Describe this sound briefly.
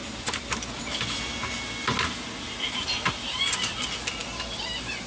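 Scattered clicks and knocks of plastic and metal parts being handled as an induction cooker's copper coil plate is set back into its plastic housing.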